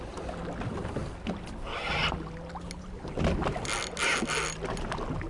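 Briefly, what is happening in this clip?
Boat engine idling in a steady low hum, with water sloshing against the hull in a few short rushes.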